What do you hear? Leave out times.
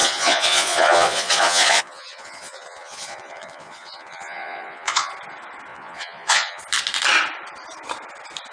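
Unpacking an Intel Core i5 processor.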